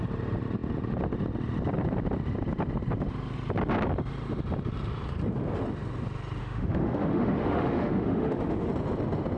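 Motorcycle engine running steadily while riding along a road, with wind buffeting the microphone; it gets louder about seven seconds in.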